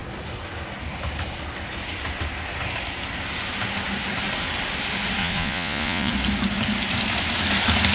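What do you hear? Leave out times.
Hornby OO gauge Class 800 model train running on layout track: a steady rumble and clatter of wheels on the rails with a low motor hum. It grows gradually louder as the train comes nearer.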